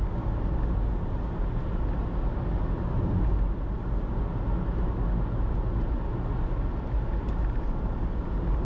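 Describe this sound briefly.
Steady low rumble of a car driving on city streets: road and engine noise.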